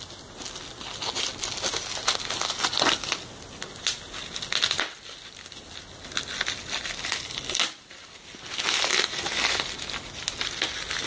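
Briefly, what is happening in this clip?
Plastic bubble-wrap packaging being unwrapped by hand: irregular crinkling and crackling with a few louder snaps and short pauses.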